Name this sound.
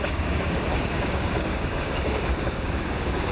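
freight train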